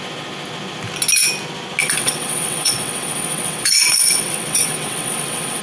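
Steel spoons and small glass bowls clinking as spices are scooped out and added: about five light, ringing clinks, the loudest cluster about three and a half seconds in.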